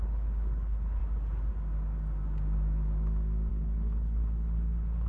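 Cabin sound of a 1984 Mk2 Vauxhall Cavalier with a 2.0-litre SEH four-cylinder engine driving along: a steady engine drone over low road rumble. The engine note firms up and gets slightly louder about one and a half to two and a half seconds in.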